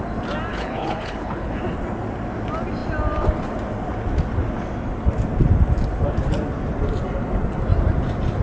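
Outdoor ambience: a low wind rumble on the microphone, faint indistinct voices in the background, and a few soft clicks.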